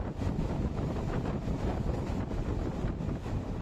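Moving passenger train heard from inside a coach: wind buffeting the microphone over a steady rumble of wheels on the rails, with a few short knocks scattered through.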